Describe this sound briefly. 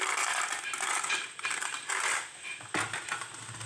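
Marbles rattling and clacking against each other in the plastic bed of a toy dump truck as it is moved by hand.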